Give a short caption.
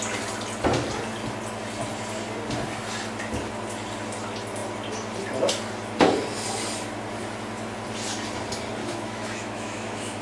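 Whey splashing and dripping while fresh sheep's-milk curd is squeezed by hand in plastic cheese moulds and a drained cheese is lifted out, with wet handling noises. A few short sharp knocks are heard, and a steady low hum runs underneath.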